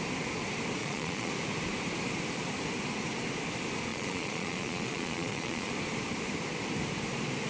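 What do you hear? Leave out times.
Turbulent river water pouring steadily through the open sluice gates of a barrage.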